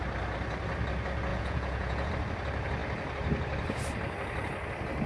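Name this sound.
truck engine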